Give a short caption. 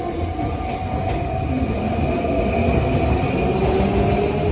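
Sotetsu Line electric train moving along a station platform.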